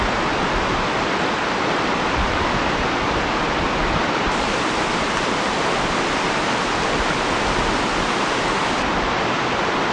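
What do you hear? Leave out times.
Shallow river rapids rushing over rocks: a steady, even rush of water.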